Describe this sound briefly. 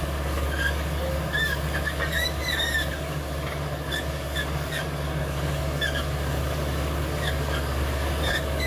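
CAT D5K XL crawler bulldozer's diesel engine running steadily under load as the machine pushes soil.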